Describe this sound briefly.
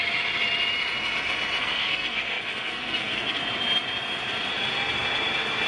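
HO scale model train with sound-decoder CSX diesel locomotives passing close by: the diesel engine sound from the models' speakers mixes with the rolling of the wheels on the track.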